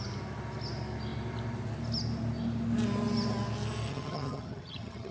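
A bee buzzing steadily at the flowers close to the microphone. The buzz swells a little past halfway and fades out near the end. Small birds chirp faintly in the background.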